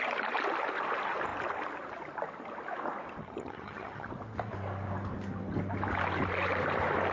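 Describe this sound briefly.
Canoe paddles splashing and river water rushing along the hull.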